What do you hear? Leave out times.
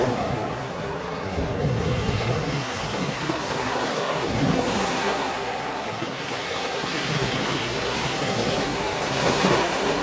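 Small sea waves breaking and washing up a pebble beach.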